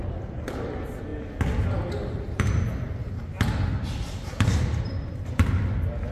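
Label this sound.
basketball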